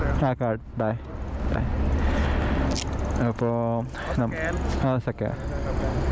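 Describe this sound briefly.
Steady low rumble of a motor vehicle engine running close by, with a broad hiss over it.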